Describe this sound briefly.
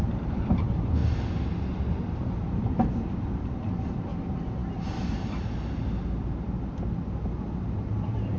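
Tokyu 8500 series electric train running.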